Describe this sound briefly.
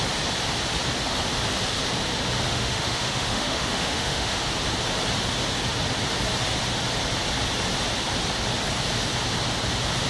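Fountain jets splashing steadily into their basin, a dense even rush of falling water.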